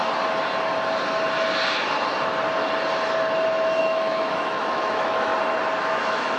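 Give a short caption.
Jet airliner engines running.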